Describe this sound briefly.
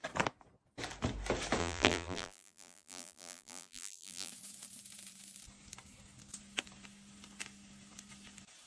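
Plastic food packets crinkling and being torn open in several separate bursts, with rice noodles and dried toppings tipped from their bags into a pot.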